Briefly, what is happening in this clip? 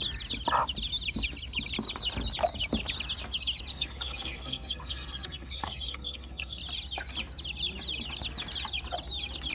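A flock of young chickens peeping without a break: a dense stream of short, high, falling peeps, many at once, with scattered light taps and clicks among them.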